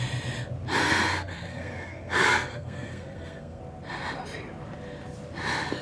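A person's heavy, sharp breaths close to the microphone, a handful of them spaced about a second and a half apart, the loudest just under two and a half seconds in.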